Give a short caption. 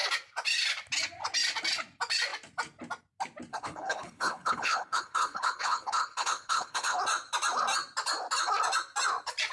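Chukar partridge calling: a long run of rapid, repeated chuck notes.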